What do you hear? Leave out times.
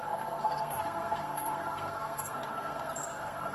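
O gauge model train running slowly past on the track: a steady mechanical hum of several held tones over a rolling noise.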